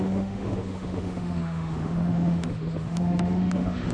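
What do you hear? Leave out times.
Honda S2000's four-cylinder engine pulling hard on track with the top down.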